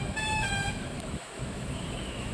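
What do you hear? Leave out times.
Vehicle horns blaring over a steady rumbling background of engines and rushing floodwater.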